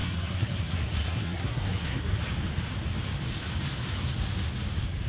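Freight train cars rolling past: a steady low rumble of steel wheels on the rails.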